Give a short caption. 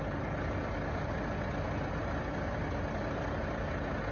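2014 International ProStar truck tractor's diesel engine idling steadily, heard close at the open engine bay.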